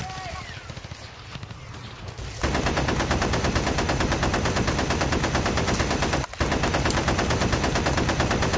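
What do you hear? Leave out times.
Automatic gunfire.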